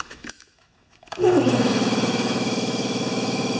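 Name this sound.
air compressor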